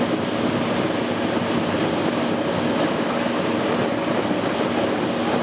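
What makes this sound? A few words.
ship engine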